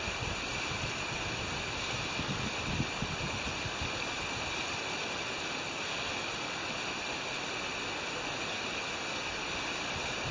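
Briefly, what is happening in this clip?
Steady rush of open water with waves, and a few low gusts of wind buffeting the microphone.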